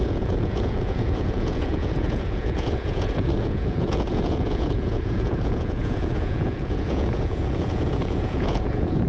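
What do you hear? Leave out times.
Steady wind rush buffeting the microphone of a camera on a racing bicycle moving at race speed, with a few sharp clicks.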